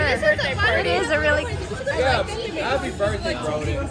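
Speech: several people chatting and talking over one another.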